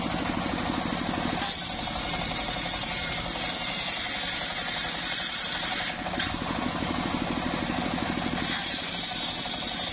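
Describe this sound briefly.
Large engine-driven circular sawmill blade ripping mahogany boards into strips.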